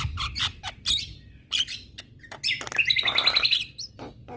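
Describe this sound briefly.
Javan myna singing: bursts of sharp clicks, harsh chatter and short whistled notes, with brief pauses.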